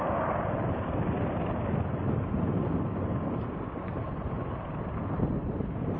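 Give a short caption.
Military helicopters in flight: steady rotor and engine noise.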